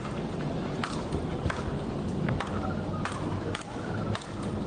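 Speedball rally: two players' rackets striking a ball tethered to a central pole, with about eight sharp hits in quick succession, roughly one every half-second to second.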